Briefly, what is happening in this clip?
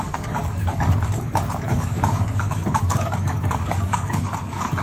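A horse's hooves clip-clopping steadily as it pulls a carriage.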